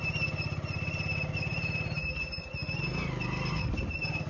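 Two-wheeler's engine running steadily while riding, a fast low pulsing rumble with a steady high-pitched whine above it.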